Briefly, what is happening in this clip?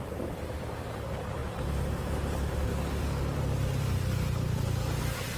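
Motorbike engine running steadily while riding, with wind rushing over the microphone.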